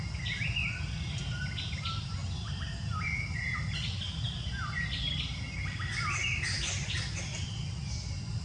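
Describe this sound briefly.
Birds chirping in many short, quick calls, over a faint steady insect whine and a steady low rumble.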